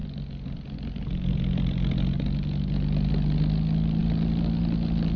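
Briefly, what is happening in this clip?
Piston aero engine of a light propeller aircraft running with a steady low drone.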